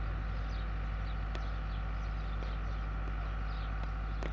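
Steady low electrical hum under a faint outdoor background with scattered high chirps; about four and a half seconds in, a single sharp knock of a cricket bat striking the ball.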